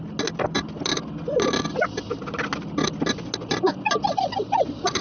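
Thick cake batter being tipped from a plastic blender beaker into a metal multicooker pot, with repeated taps and knocks of the beaker against the pot and scraping, plus several short squeaks in the middle and second half.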